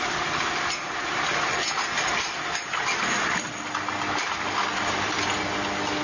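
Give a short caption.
Automatic ultrasonic bottle washing machine running: glass bottles knock and clink against each other as they are fed through the feeder, over a steady hiss of water spray.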